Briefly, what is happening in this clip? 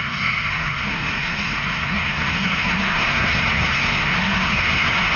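Motorcycle being ridden at road speed: wind rushing over the onboard camera's microphone over the engine's running.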